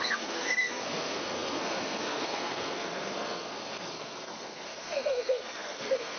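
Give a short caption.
Shallow surf washing and rushing steadily around a child and a large dog wading through it, with a young girl's voice breaking in with short cries several times.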